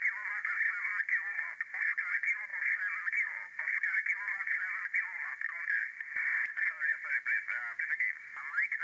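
Single-sideband amateur radio voices on the 20-metre band, received by an RTL-SDR and played through the Vivid Unit's small internal speaker: thin and tinny, with no bass or mid-range, over a light band hiss.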